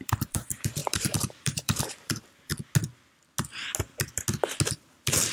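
Typing on a computer keyboard: a file name is keyed in, with keystrokes clicking in two quick runs and a short pause between them. A short hiss comes near the end.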